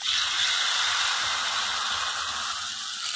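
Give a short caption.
Hot oil sizzling and crackling steadily as a batter-coated noni leaf deep-fries in a wok.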